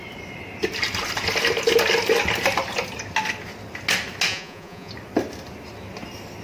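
Water poured and swished in a plastic blender jug to rinse out leftover falsa pulp, followed by a few sharp knocks of the plastic jug, the loudest two in quick succession about three and a half seconds in.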